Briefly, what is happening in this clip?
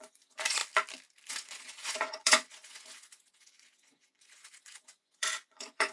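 Clear plastic parts bags crinkling and rustling in irregular bursts as they are opened and emptied.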